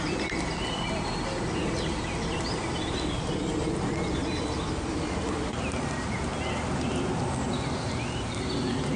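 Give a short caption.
Many birds singing at once, a dense chorus of short chirps and calls.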